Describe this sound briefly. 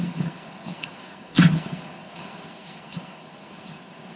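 Hobby servo closing the CrowBox lid in small discrete steps.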